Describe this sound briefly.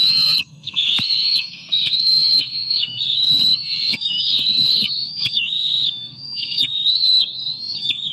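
Nearly grown bald eagle eaglets giving food-begging calls: a near-continuous run of shrill, high whistling squeals.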